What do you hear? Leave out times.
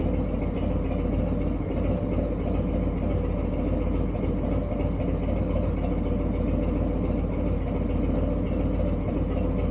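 Harley-Davidson V-twin with a TBR exhaust idling steadily.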